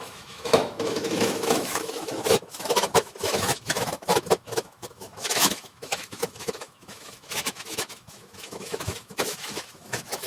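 Scissors slicing packing tape and cardboard on a large shipping box, with the cardboard rustling and scraping in irregular bursts. The cutting eases off for a few seconds past the middle, then picks up again.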